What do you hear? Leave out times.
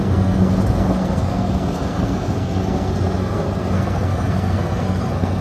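Kubota DC-70 rice combine harvester working at close range: its diesel engine and threshing machinery give a loud, steady drone with a constant low hum.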